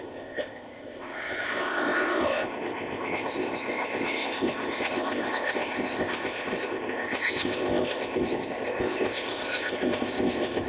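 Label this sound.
train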